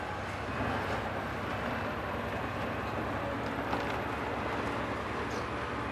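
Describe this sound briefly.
Diesel engine and hydraulics of a Liebherr R974C high-reach demolition excavator running steadily while it crushes concrete.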